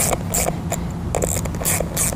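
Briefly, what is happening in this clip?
Hand ratchet with a 7/16-inch socket tightening nuts onto the bolts through a snow plow's rubber blade.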